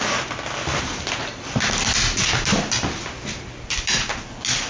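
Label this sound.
dog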